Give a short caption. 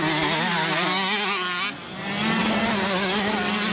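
125 cc two-stroke motocross bikes racing, engines held at high revs.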